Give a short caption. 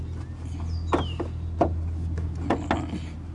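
Scattered plastic clicks and knocks as hands work behind a car's plastic fender liner, fitting the headlight bulb and its rubber moisture cover into the housing.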